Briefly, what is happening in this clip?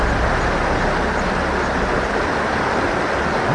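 Small river rushing fast over stones, a steady, even rush of water.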